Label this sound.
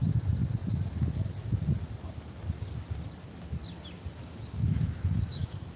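insects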